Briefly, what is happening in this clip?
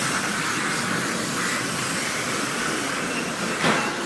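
Kyosho Mini-Z RC cars lapping a small indoor track: a steady whirr of small electric motors and tyres, with a few sharp clicks as cars hit the barriers. Short beeps sound a few times.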